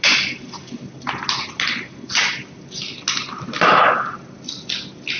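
A kitten playing: about a dozen short scratchy scrapes and rustles, the loudest about three and a half seconds in.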